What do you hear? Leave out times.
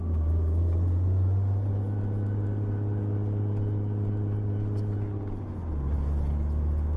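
Nissan 240SX's swapped RB20DET turbocharged inline-six heard from inside the cabin while driving.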